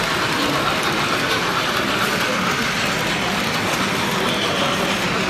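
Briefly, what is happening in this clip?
Model railway train, a steam locomotive model hauling passenger coaches, running along the track with a steady whir and rolling rumble.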